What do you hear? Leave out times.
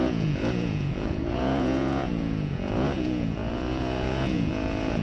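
Motocross dirt bike engine ridden hard around a dirt track, its pitch climbing and dropping over and over as the rider accelerates out of turns and backs off into them.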